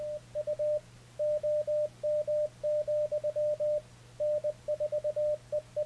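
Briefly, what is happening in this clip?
Morse code (CW) tone from an Icom IC-7300, a single steady tone keyed in dots and dashes, with a low steady hum underneath.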